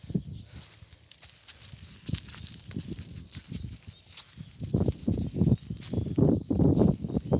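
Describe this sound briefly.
Irregular soft steps on the dirt ground of a sand paddock as a horse walks off.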